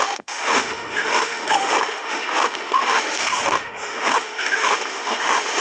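Chewing a mouthful of ice coated in matcha and milk powder: steady crunching, a little under two crunches a second, with a brief dropout under half a second in.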